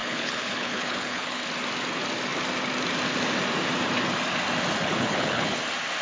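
New Holland T8.390 tractor's diesel engine running steadily under load while pulling a 24-row Kinze 3700 corn planter, heard as a distant, even hum. It grows a little louder past the middle and drops back shortly before the end.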